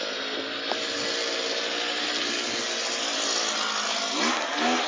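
Petrol brush cutter running steadily, a continuous engine drone with a hiss; a single click about a second in.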